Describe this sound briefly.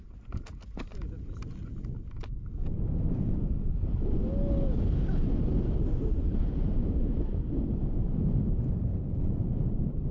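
Wind rushing over the camera microphone on a tandem paraglider in flight just after launch.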